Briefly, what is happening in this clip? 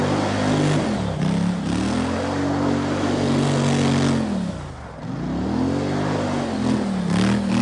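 Polaris Sportsman XP1000 ATV's twin-cylinder engine idling.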